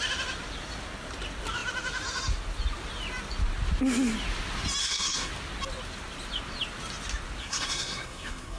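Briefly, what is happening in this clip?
Young goats bleating over and over, several animals calling at different pitches.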